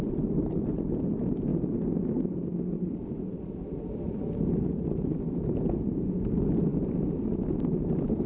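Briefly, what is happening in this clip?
Wind buffeting a mountain biker's camera microphone while riding, a steady low rumble with the bike's rattle over the trail underneath.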